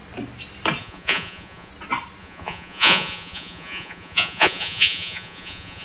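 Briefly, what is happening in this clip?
Scattered footsteps, knocks and metal clanks around a barred jail cell as a prisoner is pushed inside.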